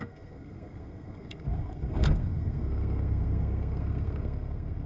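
Hino Ranger truck's diesel engine starting: a few clicks, then the starter cranks about one and a half seconds in and the engine catches with a loud burst. It settles into a steady idle.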